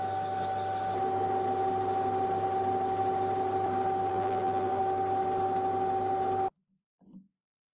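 Metal lathe running while it turns a metal disc: a steady machine whine over a low hum, with a second, lower tone joining about a second in. The sound cuts off abruptly about six and a half seconds in, leaving near silence with a couple of faint knocks.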